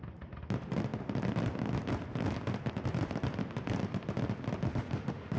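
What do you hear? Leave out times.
Fireworks finale barrage: a rapid, nearly continuous volley of shell bursts.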